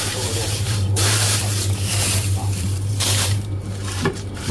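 Hand pressing and breaking up a mass of sculpin roe on a plastic cutting board: a wet rustling noise that comes in a few surges, over a low steady hum.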